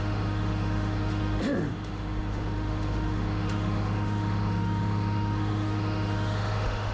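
Loading shovel's engine idling steadily close to the microphone, with a brief voice-like sound about a second in.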